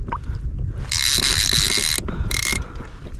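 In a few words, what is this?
fishing reel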